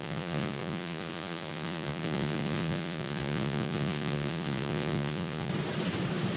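Automatic car wash heard from inside the car's cabin: a steady, unbroken rumble and rush of water spray and wash machinery working over the car.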